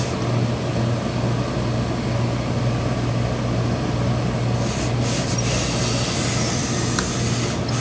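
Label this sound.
steam iron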